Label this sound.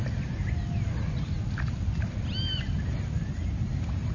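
animal call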